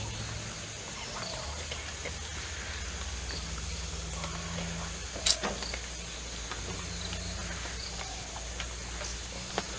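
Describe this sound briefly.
Forest ambience: a steady high insect drone, with scattered sharp snaps and cracks.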